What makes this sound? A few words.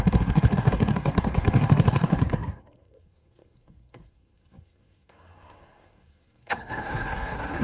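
outboard motor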